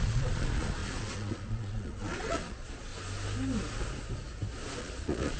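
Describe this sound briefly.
Steady low hum inside a Hakone Tozan cable car standing at a station, with faint scraping rustles and a few soft clicks.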